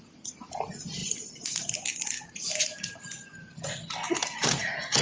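Scattered light clicks and taps from fingers on the plastic Visuo drone transmitter as its buttons are pressed and the controller is handled.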